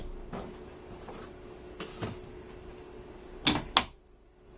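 Hands knocking and clicking plastic parts against the dust shoe of a CNC router while a brush dust skirt is pulled off and a clear PVC skirt is fitted. Irregular clacks, with two sharp snaps close together near the end, over a faint steady hum.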